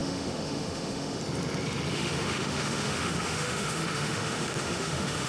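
Canned sardines in tomato sauce sizzling in a hot frying pan, a steady hiss that grows louder about one and a half seconds in as the sardines go in.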